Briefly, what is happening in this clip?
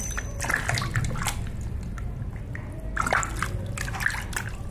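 Water sloshing and splashing in a plastic basin as a hand scoops and pours it over a baby monkey being washed, in irregular splashes and drips.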